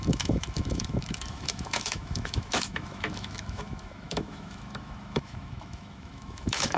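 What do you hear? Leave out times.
Scattered knocks, clicks and scrapes of a metal cabin-window frame being handled and worked out of its opening, over a low rumble.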